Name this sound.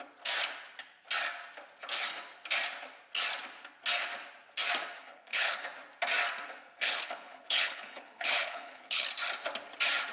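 ratcheting wrench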